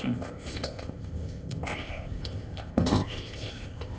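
A metal spoon clinking against the stew pan and dishes, a few sharp clinks at irregular moments with the loudest about three seconds in.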